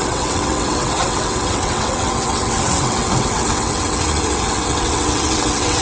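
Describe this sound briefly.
A large engine running steadily at idle, with a constant even hum, and faint voices in the background.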